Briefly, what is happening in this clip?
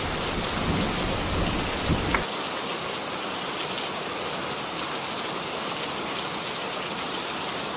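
Steady heavy rain throughout.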